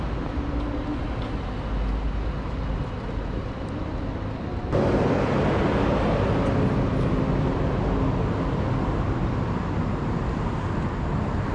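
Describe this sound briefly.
City street traffic noise.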